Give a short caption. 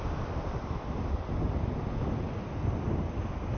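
Surf breaking and washing.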